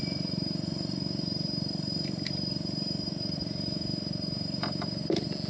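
Steady high-pitched insect drone, cicadas or crickets, over a low steady rumble, with two sharp knocks near the end, the first the louder.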